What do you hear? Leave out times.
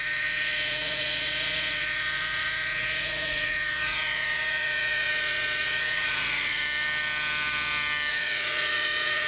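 Thunder Tiger 30 nitro RC helicopter's small glow engine and rotor running steadily in a hover, the pitch wavering slightly.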